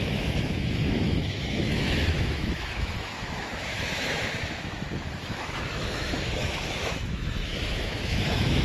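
Small waves washing up and lapping on a sandy shoreline, each wash swelling and fading about every two seconds, with wind buffeting the microphone in a steady low rumble.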